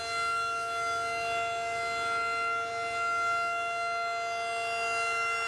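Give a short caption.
Federal Signal 2001 DC electromechanical tornado siren sounding a steady tone at a fixed pitch during a test, its loudness swelling and easing slightly as the horn rotates.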